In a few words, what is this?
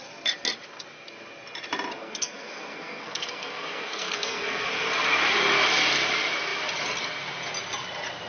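pan lid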